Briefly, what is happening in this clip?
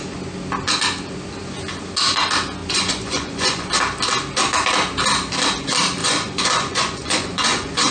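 A hand screwdriver backing screws out of a dry iron's plastic centre plate: quick runs of small clicks and scrapes as the screw turns, with knocks from handling the iron.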